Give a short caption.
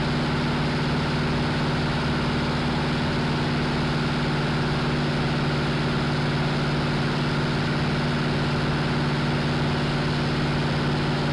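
Light aircraft's piston engine running steadily under climb power, heard from inside the cockpit as an even drone with no change in pitch.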